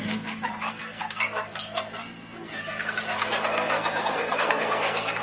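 Komatsu D20P crawler bulldozer's diesel engine running steadily under load, with clanking from its steel tracks. From about halfway there is a gritty rush of soil and rock being pushed by the blade.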